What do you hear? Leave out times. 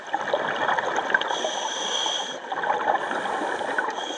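Scuba diver breathing through a regulator underwater: continuous bubbling and gurgling.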